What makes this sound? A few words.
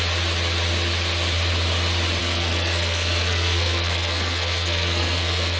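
hum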